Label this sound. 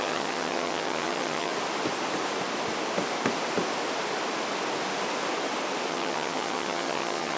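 river rapids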